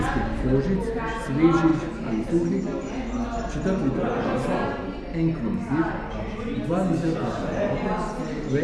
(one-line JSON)
{"title": "Secret listening to Eurydice, Celje, Slovenia - Public reading 8", "date": "2013-02-08 18:33:00", "description": "sonic fragment from 33m34s till 38m07s of one hour performance Secret listening to Eurydice 8 and Public reading 8, at the occasion of exhibition Hanging Gardens by Andreja Džakušič", "latitude": "46.23", "longitude": "15.26", "timezone": "Europe/Ljubljana"}